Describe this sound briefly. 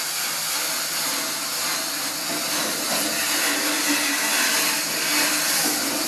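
Handheld power tool running against the sheet-metal front panel of a Lada Niva, grinding rust and paint off the bodywork. It runs in several bursts with short pauses between.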